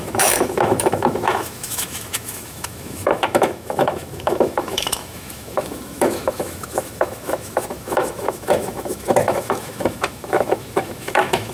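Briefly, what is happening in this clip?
Hand ratchet with a 7mm deep socket clicking as it backs out a screw.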